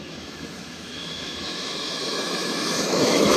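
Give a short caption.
Brushless 1/8-scale RC buggy (Arrma Typhon on 6S with a Hobbywing Max8 and 2250 kV motor) being driven on gravel and grass. Its tyre and motor noise swells and fades several times as it runs near and away.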